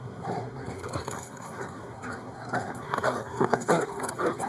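Dogs at play, making a string of short, quick sounds that come more often in the second half.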